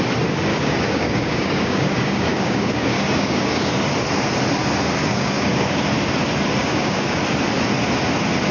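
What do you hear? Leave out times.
WAP-5 electric locomotive moving along the platform.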